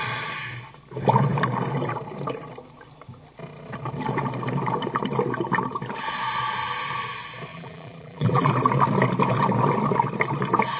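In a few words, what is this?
water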